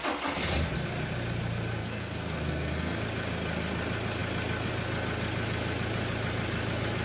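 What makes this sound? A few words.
truck engine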